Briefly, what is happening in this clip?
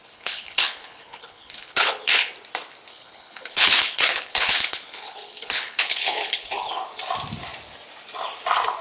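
Wood fire crackling in an open metal grill, with sharp, irregular pops and cracks and metal clinks as a poker works the burning wood.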